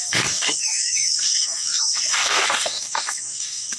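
Outdoor ambience of small birds chirping over a steady high insect drone. A dull thump comes about half a second in, and a brief noisy splash-like burst comes about two and a half seconds in.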